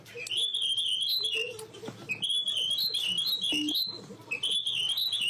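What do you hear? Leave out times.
Cockatiel whistling.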